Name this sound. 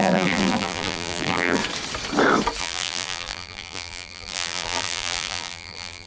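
koala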